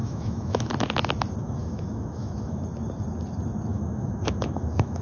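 Outdoor insect chorus, crickets or similar, chirring steadily in the background, with a few light clicks and rustles about half a second in and again near the end.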